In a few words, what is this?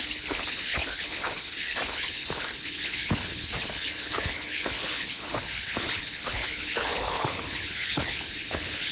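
footsteps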